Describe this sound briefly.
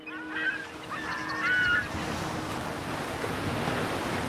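Ocean surf washing onto a sandy beach, a steady wash that grows gradually louder.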